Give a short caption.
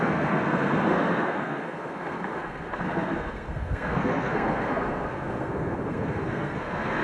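Ocean waves washing in and breaking.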